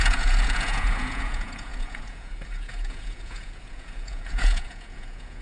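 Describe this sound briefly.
Downhill mountain bike ridden at speed, heard from a helmet-mounted camera: an even rush of wind on the microphone and tyre and frame noise.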